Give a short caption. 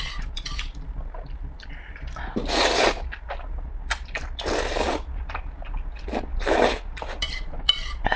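A person slurping spicy instant noodles in about five long, noisy pulls, with wet chewing and short clicks of chopsticks in between.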